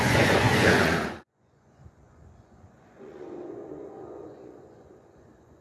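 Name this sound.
train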